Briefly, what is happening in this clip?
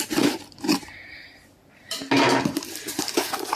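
Packing tape on a cardboard shipping box being slit and scraped with a blade in short, irregular strokes.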